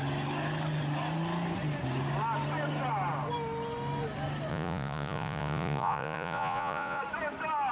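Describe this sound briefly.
Off-road 4x4 engines revving hard in deep mud, the pitch climbing and dropping again and again as the drivers work the throttle to push through the mud pit.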